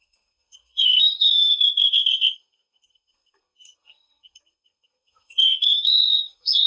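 Selendang biru songbird singing two clear whistled phrases. The first comes about half a second in: a dipping note followed by a quick run of repeated notes. The second, near the end, is a rising string of notes that ends on a held whistle, with faint chips between the phrases.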